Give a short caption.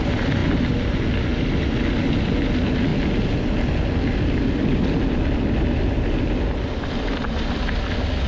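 Wind rushing over the microphone of a handlebar-mounted camera, together with the bike's tyres rolling on a gravel road, as a loaded bikepacking bike rides fast downhill.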